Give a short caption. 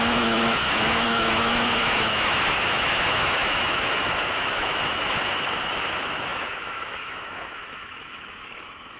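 Motocross bike engine heard from the rider's onboard camera, loud.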